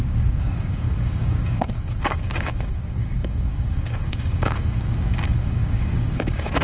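A baseball smacking into a catcher's mitt twice, each a single sharp pop, about four and a half seconds apart, over a steady low rumble.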